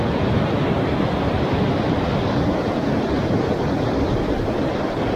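Small mountain stream's water rushing steadily.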